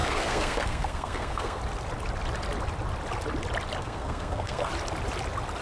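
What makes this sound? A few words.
lapping water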